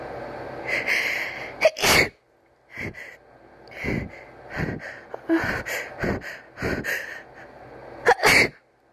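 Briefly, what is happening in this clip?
A person sneezing repeatedly, with short sharp breaths between the sneezes.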